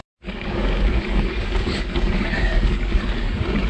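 Wind buffeting an action camera's microphone on a mountain-bike climb, a steady low rumble with rustling over it, after a brief dropout to silence just after the start.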